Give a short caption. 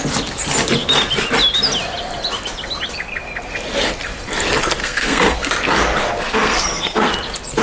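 Knife cutting raw beef tail into pieces at the joints on a plastic cutting board, with irregular knocks and taps of the blade and meat against the board. Birds chirp faintly in the background.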